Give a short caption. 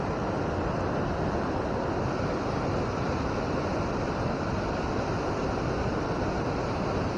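River water rushing steadily around the wading angler.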